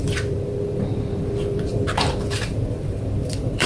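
Oracle cards handled on a table: a few faint clicks and taps of card against card, the sharpest near the end.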